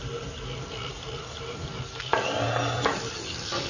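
Small DC motors of a kit-built line-following robot car whirring as it drives and steers along a taped line, with a couple of sharp clicks about two and three seconds in.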